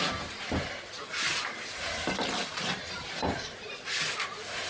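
Wooden rolling pin working dough on a wooden board: a low rubbing with scattered sharp wooden knocks, the loudest about three and a half seconds in.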